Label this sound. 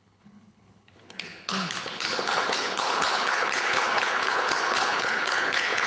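audience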